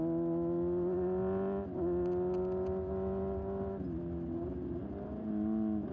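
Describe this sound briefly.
Motorcycle engine running under way.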